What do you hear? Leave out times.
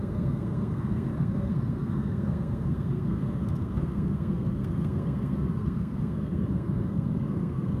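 Steady cabin noise inside an Embraer E175 airliner in flight: the low rush of airflow and its GE CF34 turbofan engines, heard from a window seat, with a faint steady tone humming through it.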